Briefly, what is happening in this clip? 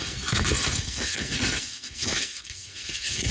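Thin plastic bag crinkling and rustling in irregular bursts as it is pulled off a speaker and bunched up by hand.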